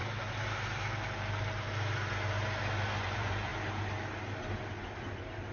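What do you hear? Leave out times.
A loud vehicle passing close by.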